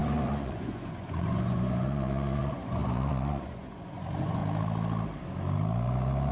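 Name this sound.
4x4 engine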